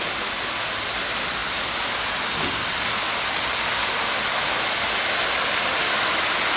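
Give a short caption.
A steady rushing noise.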